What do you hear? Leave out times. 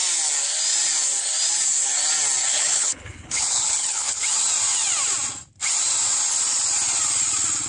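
Electric angle grinder with a sanding disc working a wooden knife handle.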